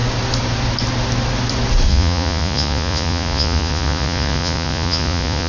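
Computer mouse clicking: about eight short, scattered clicks over a low steady electrical hum. A brief, slightly louder noise comes about two seconds in.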